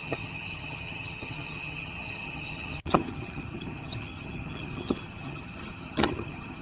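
Steady high chirring of night insects, with a few short sharp knocks; the loudest comes about two and a half seconds in.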